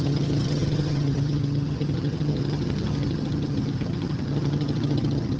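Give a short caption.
Motorcycle and scooter engines idling and creeping along in packed traffic: a steady engine drone that holds even throughout.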